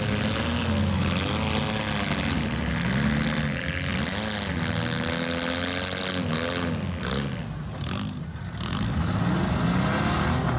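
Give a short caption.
Several demolition derby cars' engines running hard and revving at once, their pitches rising and falling as the cars push and ram each other.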